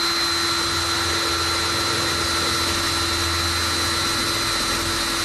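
Power drill running at a steady speed with a steady whine, its tapered bit boring a hole in the side of a steel food can.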